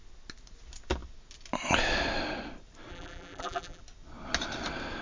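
A few sharp clicks of plastic nippers and small styrene parts being handled, then three breathy exhalations of about a second each from the modeller.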